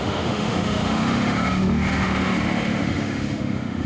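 A motor vehicle passing by, its engine and tyre noise swelling to a peak about halfway through, then fading.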